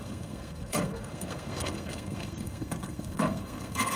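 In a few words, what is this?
cooking pot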